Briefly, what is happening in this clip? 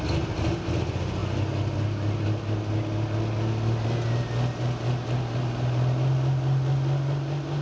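Light-limited pro stock pulling tractor's turbocharged diesel engine running hard under load, its pitch climbing slowly as it pulls.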